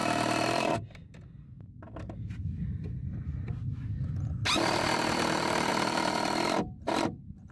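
A cordless impact driver driving long deck screws into wooden decking boards. It makes two loud, steady runs of about two seconds each; the second starts with a rising whine. A short final burst near the end seats the screw.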